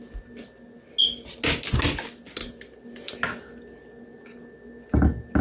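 Kitchen utensils knocking on a bamboo cutting board as a tortellini is set down with a wooden spoon and cut with a knife. A cluster of sharp knocks comes about two seconds in, then a few lighter taps, then two heavier knocks near the end.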